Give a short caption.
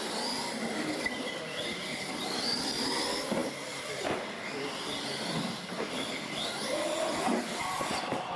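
Radio-controlled monster trucks racing on a concrete floor, their electric motors whining and rising and falling in pitch with the throttle.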